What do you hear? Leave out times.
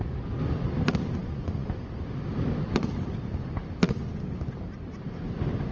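Aerial fireworks shells bursting overhead.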